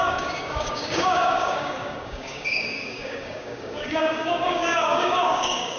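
Handball practice play on an indoor court: short, level shoe squeaks on the hall floor, voices calling, and one low ball thud about half a second in, echoing in the large sports hall.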